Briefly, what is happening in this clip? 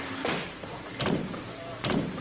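Skateboard wheels rolling over an indoor skatepark ramp, with repeated sharp clacks of the board and trucks hitting the surface.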